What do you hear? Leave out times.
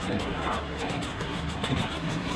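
A green coloured pencil scratching faintly on paper as the tail is shaded in with quick, repeated strokes.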